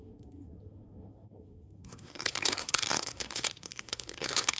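Crinkly plastic foil wrapper being torn and peeled off a toy capsule, a dense crackling that starts about two seconds in and runs on.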